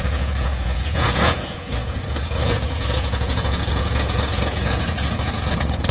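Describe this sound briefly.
A classic early-1960s Chevrolet's engine running with a deep, steady rumble as the car pulls away at low speed.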